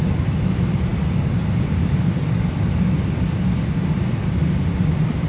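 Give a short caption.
Steady airliner cabin noise in flight: engine and airflow rumble, deep and even, with a fainter hiss above it.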